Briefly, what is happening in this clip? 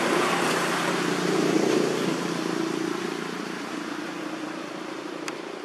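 A motor vehicle driving past on a road.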